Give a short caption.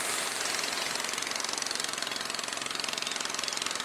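Fishing boat engines running with a fast, knocking beat, mixed with a steady hiss of rough surf and choppy waves.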